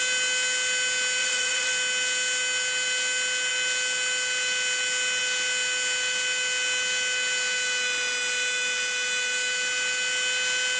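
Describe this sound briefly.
Small high-speed tool-post grinder on a clockmaker's lathe.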